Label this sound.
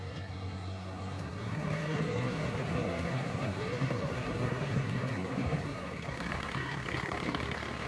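diesel engine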